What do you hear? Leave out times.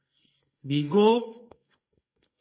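Stylus tapping and writing on a tablet's glass screen: a few faint taps.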